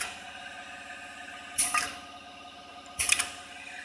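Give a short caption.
Small automatic tube filling and sealing machine running its cycle.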